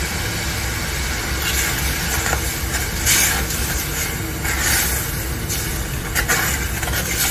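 A spoon stirring sugar and water in a saucepan, making a few short scraping sounds against the pan, over a steady low rumble.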